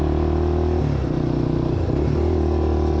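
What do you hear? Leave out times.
A small off-road vehicle engine running loudly throughout.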